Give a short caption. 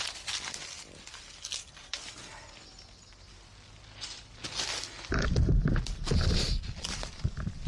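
Fiskars utility knife's thin steel blade stuck into a log and levered against the wood: a string of sharp cracks and clicks of wood and blade.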